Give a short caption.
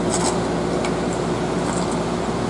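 Steady air-conditioner hum in a small room, with a few faint clicks and rattles of a spinning reel being handled and set down on a table.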